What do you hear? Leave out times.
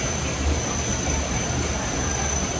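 Crickets trilling as one steady, unbroken high-pitched tone, over a faint hiss of outdoor background noise.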